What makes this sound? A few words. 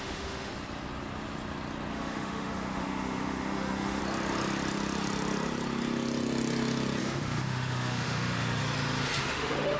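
jet airliner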